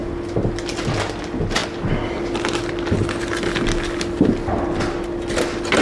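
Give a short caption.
Clear plastic kit bag crinkling as grey styrene model-kit sprues are pulled out of it and laid in the cardboard box, with irregular clicks and taps of the plastic parts.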